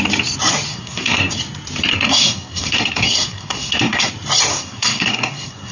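Steel spoon stirring and scraping a thick fried spice masala in a pan: repeated scraping strokes with clinks of metal on the pan, about two a second.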